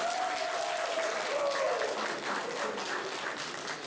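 Audience applauding: many people clapping steadily, with a voice carrying over the clapping in the first couple of seconds.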